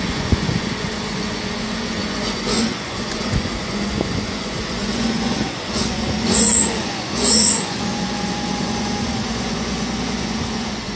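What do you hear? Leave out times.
A large snow plow's engine running steadily as it works the street, with a few louder noisy flare-ups.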